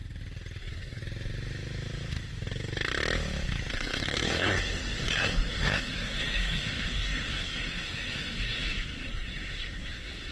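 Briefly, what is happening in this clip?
Utility ATV's engine running as it rides along a snowy trail, heard from on board.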